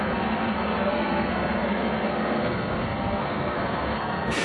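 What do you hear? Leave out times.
New Holland T7070 tractor's six-cylinder diesel running steadily under load while pulling a tillage cultivator through the soil, with a constant high whine over the engine.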